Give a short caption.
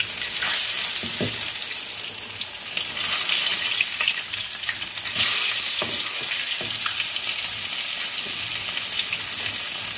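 Marinated mackerel slices shallow-frying in hot oil in a metal kadai.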